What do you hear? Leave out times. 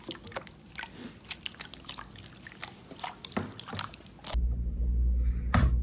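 Slime being squeezed and pressed by hand, giving rapid crackling and popping clicks.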